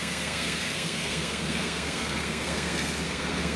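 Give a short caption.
Colas Rail Freight class 56 diesel locomotives hauling a railhead treatment train past at low speed.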